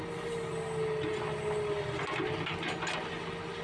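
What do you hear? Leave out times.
Case backhoe loader's engine and hydraulics running steadily, the pitch dipping briefly several times as the arm is worked.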